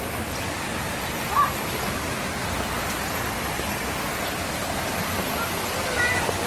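Steady rushing of a shallow stream flowing over stones, with one short high call about a second in and a few faint chirps near the end.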